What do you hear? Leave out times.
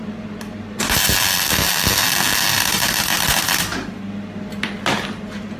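Electric arc welding on steel tube.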